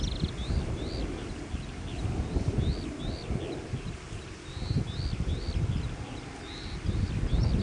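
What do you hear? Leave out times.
Wind buffeting the microphone, with small birds chirping.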